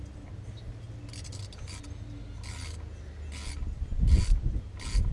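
Hand ratchet working a bolt at the alternator, a series of about five short rasping strokes that come roughly once a second and grow louder, the later ones with a dull knock, over a steady low rumble.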